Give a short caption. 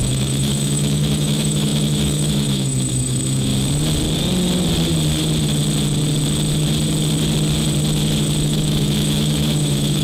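DJI F450 quadcopter's brushless motors and propellers buzzing loudly in flight, picked up by a camera bolted to the frame. The buzz shifts in pitch a few times as the throttle changes, with a steady high whine above it.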